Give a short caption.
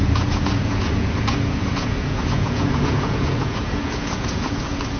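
Guinea pig chewing and crunching curly kale leaves, a steady run of small crisp clicks, with a couple of brief rustles.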